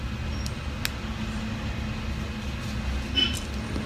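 Small plastic building bricks being handled and pressed together: a sharp click about a second in and a short cluster of brighter clicks about three and a half seconds in, over a steady low background hum.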